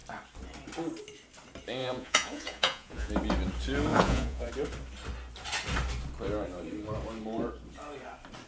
el bruncho
brunch at the ranch oakland california urban garden local food organic goodness friends love happy times !!!
Alameda County, California, United States of America